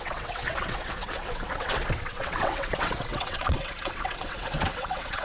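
Spring water trickling in a small rock hollow, with splashing as cupped hands scoop it up to drink; a sharp knock about three and a half seconds in.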